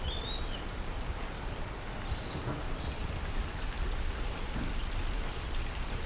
Soundscapes > Nature
20250312 Collserola River Birds Person Dog Calm Perfect Chill
Birds, Perfect, Person, Dog, Collserola, Chill, Calm, River